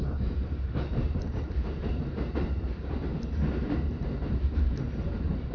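Commuter electric train running, heard from inside the carriage: a steady low rumble from the wheels and running gear, with a few faint clicks.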